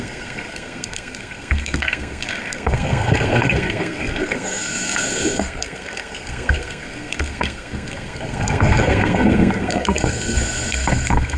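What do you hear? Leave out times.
Scuba diver breathing through a regulator, heard underwater: a short hiss on each inhale.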